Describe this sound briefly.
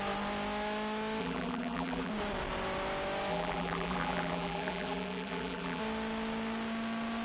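Škoda Felicia 1.4-litre four-cylinder engine heard from inside the car, driven hard.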